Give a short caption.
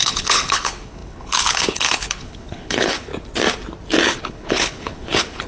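A chewing-style crunching sound.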